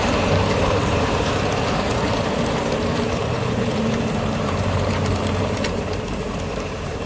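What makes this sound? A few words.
model train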